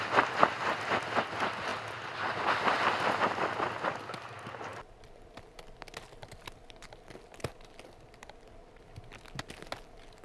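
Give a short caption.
Heavy snow being crunched and brushed off a buried tent's fly by hand.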